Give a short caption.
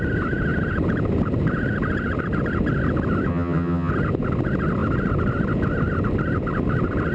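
Motorcycle riding at speed: a loud, steady rush of wind and road noise with a higher wavering whine over it.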